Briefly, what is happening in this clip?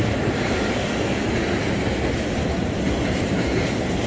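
Freight train of tank wagons, hauled by an electric locomotive, rolling past at close range: a steady loud rumble of steel wheels on rail with repeated clicking as the wheels cross rail joints.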